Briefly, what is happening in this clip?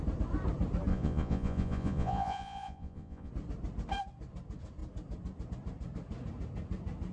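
Narrow-gauge steam train running uphill, heard from an open carriage: a steady rumble and clatter of the carriage and the working locomotives.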